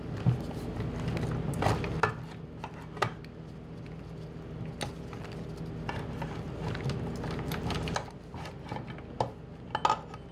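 Steel drive chain, sprockets and shafts of an NP231 transfer case clinking and clattering against each other and the aluminium case as they are worked out by hand, in irregular knocks.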